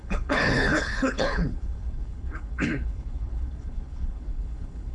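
A man coughing and clearing his throat: one loud, harsh burst lasting about a second, starting about half a second in, then a short throaty sound near the three-second mark.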